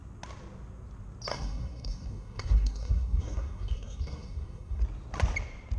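Badminton rally: sharp clicks of rackets striking the shuttlecock, with players' shoes squeaking on the court floor and footfalls on the boards.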